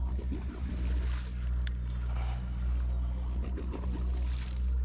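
A boat's engine running with a steady low drone, with water splashing and washing against the hull at irregular moments.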